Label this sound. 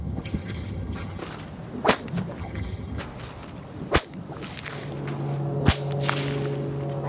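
whip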